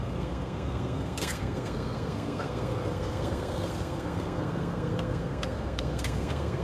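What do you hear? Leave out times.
Steady street traffic noise, with a few light clinks scattered through.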